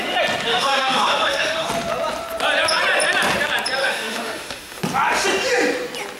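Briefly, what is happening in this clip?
A basketball bouncing on a wooden gym floor during play, with players' voices calling out over it, in a reverberant sports hall.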